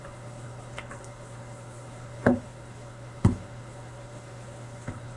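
A steady low hum with three short knocks in the second half, about a second or more apart, the first two the loudest, and a couple of faint clicks before them.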